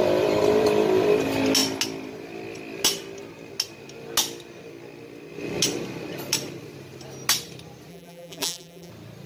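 About ten light, sharp metallic clicks and taps, irregularly spaced, from small metal engine parts being handled.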